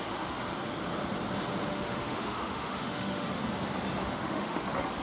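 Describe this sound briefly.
Long-reach demolition excavator running steadily, its engine and hydraulics working the demolition jaws on a building wall, with a few scattered small knocks and cracks.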